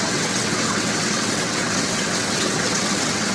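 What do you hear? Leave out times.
Steady rush of water flowing through an aquarium's plumbing, with a constant low hum underneath.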